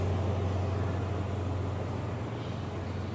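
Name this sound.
diesel train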